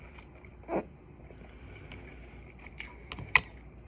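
A metal fork clicking a few times against a glass bowl while picking up noodles, with a sharp clink near the end.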